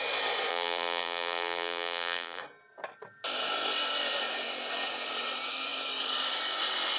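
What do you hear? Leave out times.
DeWalt cordless circular saw rip-cutting lengthwise through a vented OSB soffit panel, a steady run of blade and motor noise.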